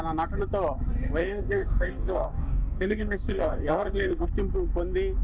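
A man speaking into a handheld microphone, over a steady low rumble.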